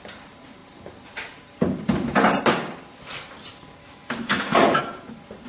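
A metal carrying case set down on a wooden side table and handled open: knocks, clicks and rattling clatter in two bursts, about two seconds in and again about four and a half seconds in.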